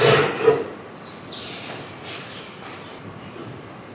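Decorative ornaments knocking and clunking against a wooden shelf as they are handled and set down, a short clatter in the first second with the sharpest knock just before a second in, then a few faint rustles.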